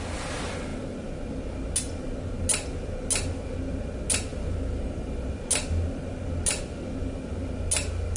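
Spark plug sparking on a bench, fired by a VW car ignition coil each time a magnet is passed across a reed switch: about eight sharp, high-pitched snaps at uneven intervals, starting about one and a half seconds in.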